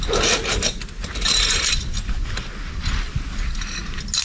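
Rustling and scattered metallic clicking and jangling of gear being handled, with a sharp clack near the end.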